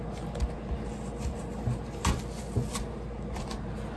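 Metal spoon scraping and digging into an apple's skin and flesh in short, faint strokes, with a sharper click a little past halfway.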